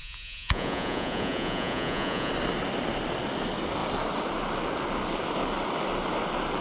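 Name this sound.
rushing noise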